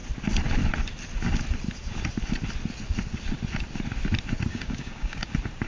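Mountain bike riding fast down a bumpy dirt and grass trail: its tyres rumble over the ground while the chain and frame rattle and knock irregularly at every bump, over a low rush of wind on the microphone.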